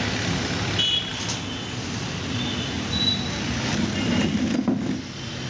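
Steady road traffic noise, with a couple of faint clicks and a few short high squeaks.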